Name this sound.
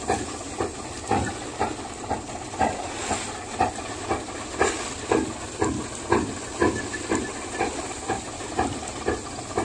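boat engine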